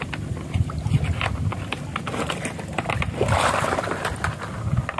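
Footsteps wading through shallow water and soft mud among mangrove roots, with scattered splashes and clicks, and a rustle of leaves brushing past about three and a half seconds in.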